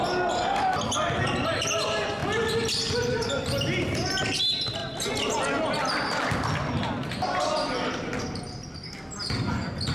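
Basketball bouncing on a hardwood gym floor during play, with players' voices calling out in the large, echoing hall.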